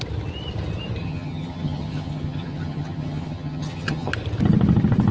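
An engine running with a steady rhythmic chug that suddenly becomes much louder about four and a half seconds in.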